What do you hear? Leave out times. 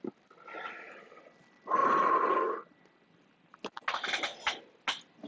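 A man's pained breathing through the burn of a very hot Dorset Naga chili.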